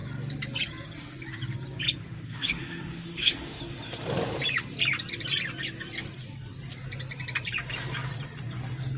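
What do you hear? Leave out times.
A colony of budgerigars chirping in short, scattered calls, a few of them sharp and loud, over a low steady hum.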